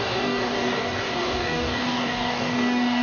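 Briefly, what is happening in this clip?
Truck-mounted log loader's engine and hydraulics running steadily with a droning hum while the boom swings a log.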